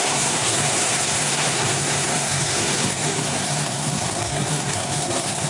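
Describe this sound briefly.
Freshly roasted coffee beans rushing out of a 1958 Probat 45-kilo drum roaster into its cooling tray at the finish of the roast: a loud, steady hiss that starts suddenly just as the door opens, over the steady hum of the running roaster.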